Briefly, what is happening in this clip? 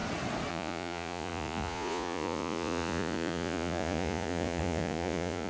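Sea waves breaking and washing up a sandy shore: a steady rushing surf.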